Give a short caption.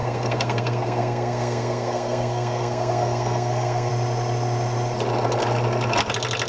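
Benchtop drill press motor running steadily, spinning a Reloader's Network roll crimper.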